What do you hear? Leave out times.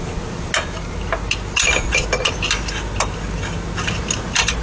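Scattered light metallic clicks and clinks as a parking brake shoe, its return springs and hook are fitted by hand onto the brake backing plate.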